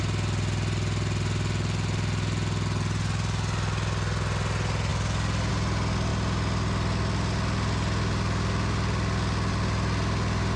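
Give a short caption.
Kohler KT715 V-twin engine of a Craftsman Z5200 zero-turn mower running at a steady speed, an even unchanging drone, just after a fuel-filter change and fuel treatment.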